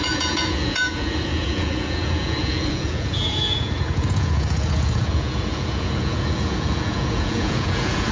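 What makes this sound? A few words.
street ambience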